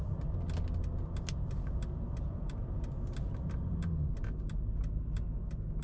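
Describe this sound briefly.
Cabin sound of a Mercedes-Benz S320 CDI's 3.0-litre V6 diesel and the road under way: a steady low rumble at cruise.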